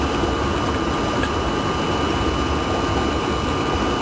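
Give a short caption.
Steady mechanical hum and hiss, even throughout, with a faint constant high whine over it.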